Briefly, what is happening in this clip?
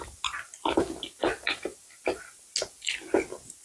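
Close-up mouth sounds of a person eating soft bananas: wet chewing, smacking and bites, coming in irregular clusters with brief pauses.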